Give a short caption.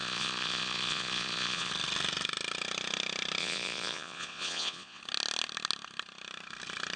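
Racing riding lawn mower's small engine running steadily under the rider, heard up close from the helmet.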